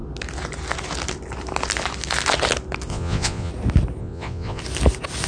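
A snack wrapper crinkling and tearing as it is handled and pulled open, with many irregular sharp crackles.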